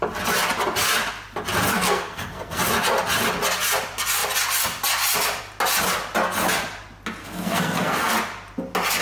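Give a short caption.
A hand scraper is drawn again and again across the steel engine lid of a classic VW Beetle, stripping off paint in quick rasping strokes with a few short pauses between runs.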